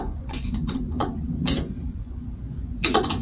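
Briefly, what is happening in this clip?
Ratchet wrench clicking as a supercharger mounting bolt is tightened.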